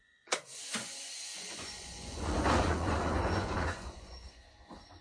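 Passenger doors of a Choshi Electric Railway 2000-series train being opened in a door test: a sharp click and then a second one, a hiss of air, then the door panels rumble as they slide open, loudest for a second or two before fading.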